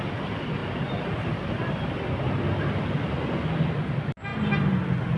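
Street traffic noise and the engine of an intercity bus pulling away among motorcycles. About four seconds in, the sound cuts out abruptly and comes back with a nearer bus engine running, a steady low hum.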